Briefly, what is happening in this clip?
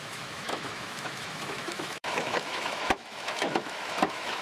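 Hailstorm: hail and heavy rain pelting down in a dense, steady patter.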